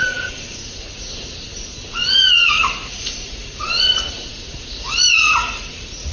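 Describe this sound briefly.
Young kittens mewing.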